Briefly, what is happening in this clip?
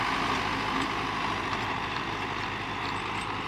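Diesel engine of a Russian-built 510 tractor running steadily under load while pulling a rotavator through the soil. It fades gradually as the tractor moves away.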